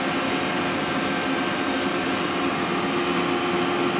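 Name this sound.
machine spindle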